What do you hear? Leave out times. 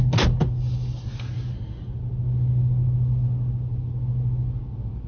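Steady low hum of a car heard from inside the cabin, with a few sharp clicks or knocks.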